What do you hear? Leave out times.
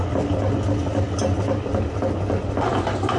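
Motor-driven meat grinder running with a steady low hum and a rapid, regular ticking as its auger forces kinetic sand through the plate.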